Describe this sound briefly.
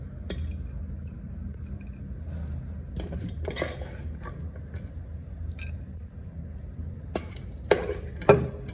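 A spatula scraping and tossing food in a stainless steel wok.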